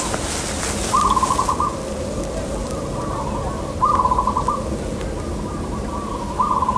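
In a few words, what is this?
bird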